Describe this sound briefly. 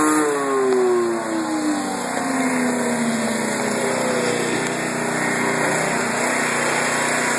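Gas pressure washer running, driving a Briggs & Stratton rotating surface cleaner that sprays over wet brick.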